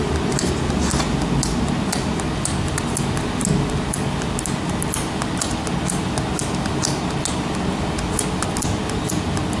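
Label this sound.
dust removal sticker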